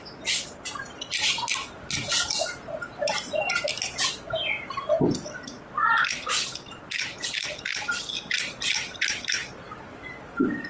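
A thin metal tool scraping the metal terminals and wire ends of an e-bike charging socket: a string of short, faint, irregular scratches, coming thicker about two-thirds of the way through. The scraping cleans the contacts so the solder will take.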